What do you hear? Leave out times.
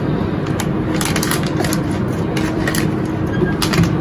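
A metal spoon clinking and scraping against steel vessels as chocolate cake batter is spooned into a small stainless steel cup: scattered light clicks at irregular intervals, over a faint steady hum.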